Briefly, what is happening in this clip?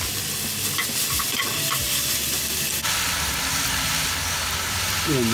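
Diced beef, onion and celery sizzling in hot olive oil in a cast iron Dutch oven as they are sautéed. A wooden spoon stirs the food, with a few sharp clacks against the pot.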